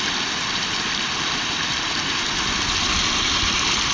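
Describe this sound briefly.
Creek water running over rocks and riffles, a steady rushing noise, with an occasional soft knock.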